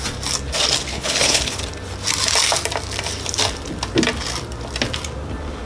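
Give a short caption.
Potato chips crackling and crunching again and again as handfuls are scooped off a tray and chewed.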